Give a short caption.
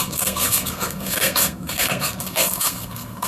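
Scissors snipping through cardboard in many short, irregular cuts while a circle is cut out.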